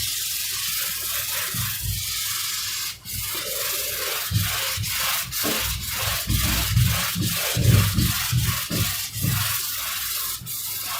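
A cloth duster rubbing marker writing off a board in repeated back-and-forth wiping strokes. The scrubbing stops about a second before the end.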